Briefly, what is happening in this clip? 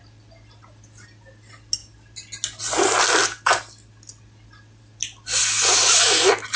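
Close-up eating noises of a person gnawing at the hard bones of a free-range chicken head cooked in opor.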